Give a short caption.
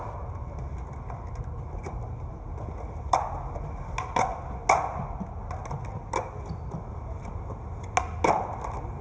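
Skateboard wheels rolling over a smooth stone floor in a steady rumble.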